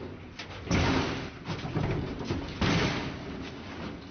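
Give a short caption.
Scrap sheet steel (roofing sheets and guttering) clattering and banging, with a string of irregularly spaced sharp bangs that ring on, between stretches of rattling metal.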